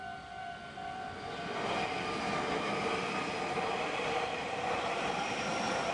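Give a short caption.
Japanese level-crossing alarm bell ringing in a steady, fast repeating ding.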